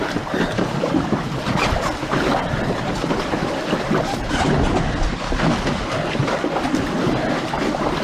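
Paddles of a two-person racing canoe (C2) dipping and pulling through the water, a splash roughly once a second, over a steady rush of water and wind.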